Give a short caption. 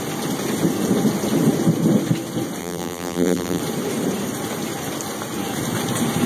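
Thunderstorm.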